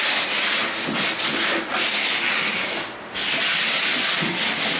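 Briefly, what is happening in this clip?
Sandpaper rubbed by hand in quick back-and-forth strokes over the stained, polyurethaned finish of a fiberglass door, scuffing the old finish ahead of a bonding primer.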